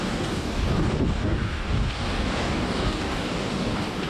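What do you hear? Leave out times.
Heavy hurricane rain pouring onto a flooded yard and street.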